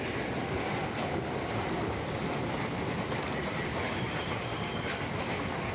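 Steady rumble and rattle of a moving electric commuter train's wheels on the rails, heard inside the passenger carriage, with a few faint clicks over the rail.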